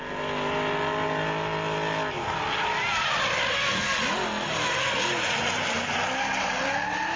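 Two drift cars sliding through a corner in tandem: engines held at high revs and tyres squealing as they spin in smoke. A steady engine note for the first two seconds or so gives way to a wavering squeal of tyres and shifting revs.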